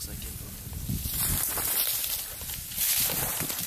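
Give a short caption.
Footsteps of people walking through dry fallen leaves and twigs on a snow-dusted forest floor, an irregular run of crunching steps.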